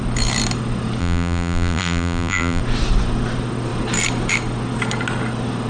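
Several light metallic clinks and clicks from hands working a steel machine vise on a milling machine table, as the vise is loosened to free the workpiece. One or two of them ring briefly. A steady low hum runs underneath.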